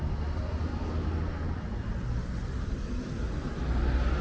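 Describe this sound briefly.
City street traffic.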